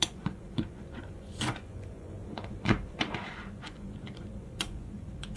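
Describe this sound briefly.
Small magnet balls clicking and snapping together as rows are pushed into place, in scattered sharp clicks.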